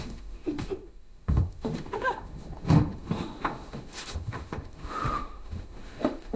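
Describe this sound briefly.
A series of soft knocks and thuds in a small room.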